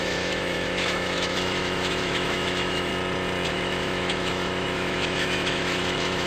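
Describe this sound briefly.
Portable air compressor running with a steady hum while an air blow gun hisses compressed air over a lawn mower engine to clean it out.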